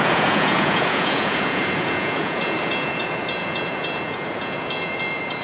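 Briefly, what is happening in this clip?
The last of a passing freight train's rumble fading away.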